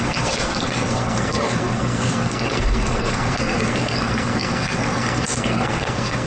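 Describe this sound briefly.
Close-up eating sounds of a person chewing a spicy rice-cake (tteokbokki) and chicken dish: wet chewing and biting with scattered clicks and smacks, a few louder bursts in between.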